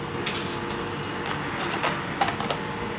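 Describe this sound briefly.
Snap-on lids being pressed shut onto clear plastic food containers.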